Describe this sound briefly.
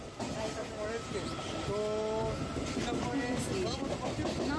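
Medha-electrics EMU local train pulling away from a station, heard from inside the coach: a steady rumble with wheels clattering over the rails. Passengers' voices are mixed in.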